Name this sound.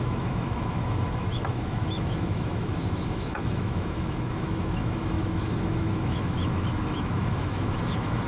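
woodpecker chicks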